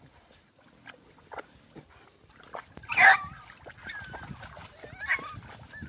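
Dogs whining in high, wavering tones, with one loud sudden cry about two and a half seconds in.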